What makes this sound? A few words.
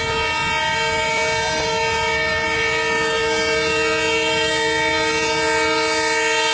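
train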